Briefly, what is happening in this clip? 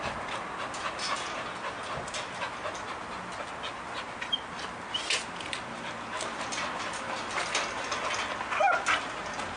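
Dog panting in quick short breaths.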